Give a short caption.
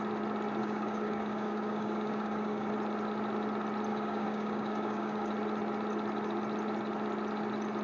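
8mm film projector running steadily: an even motor hum with the fast, regular clatter of the film spooling through the mechanism.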